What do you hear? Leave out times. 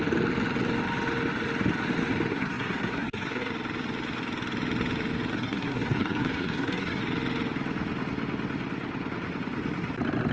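Kubota ZT140 single-cylinder diesel engine of a two-wheel walking tractor running steadily under load, pulling a trailer of rice sacks through sticky mud with its wheels clogged.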